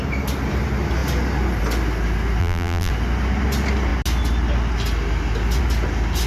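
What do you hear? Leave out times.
Caterpillar hydraulic excavator's diesel engine running steadily under working load as the boom and bucket move, a deep continuous drone with occasional light ticks.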